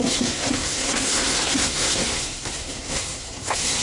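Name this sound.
plastic bags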